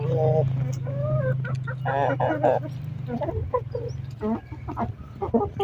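A flock of domestic hens clucking, with short, overlapping pitched calls throughout.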